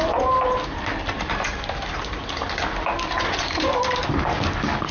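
Shih Tzu puppies suckling at their mother: a rapid, irregular patter of wet clicks and smacks, with a few brief squeaks near the start and again around three and four seconds in.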